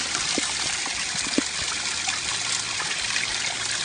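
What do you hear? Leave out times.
Water trickling in thin streams down a moss-covered rock face and splashing onto the rocks below: a steady, even rushing with a few faint single drips.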